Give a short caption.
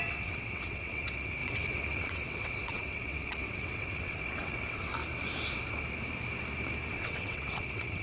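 Crickets chirping in a steady, unbroken chorus, with a few light clicks of eating utensils against bowls.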